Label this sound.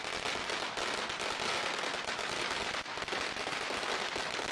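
firecrackers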